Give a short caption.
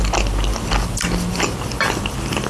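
Close-miked chewing of a mouthful of egg and tomato, with a few sharp mouth clicks spread irregularly through the chewing.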